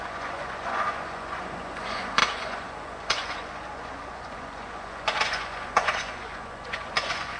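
A few scattered sharp knocks and clicks, about five in all, over a faint steady hiss.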